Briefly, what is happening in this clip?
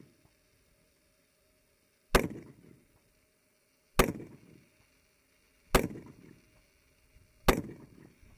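Eight single gunshots on a firing range.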